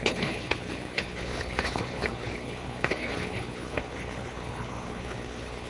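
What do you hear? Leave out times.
A pause in a recorded talk.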